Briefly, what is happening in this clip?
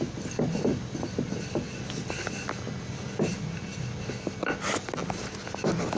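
A wooden rolling pin rolling out a stack of thin maida dough sheets.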